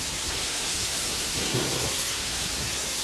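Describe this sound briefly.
Steady outdoor weather noise on the camera microphone.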